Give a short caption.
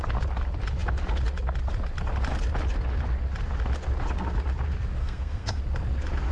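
Mountain bike descending a rough trail at speed: wind noise on the microphone throughout, over frequent sharp clicks and rattles from the bike and tyres on the rocky ground.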